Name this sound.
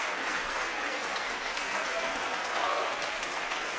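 audience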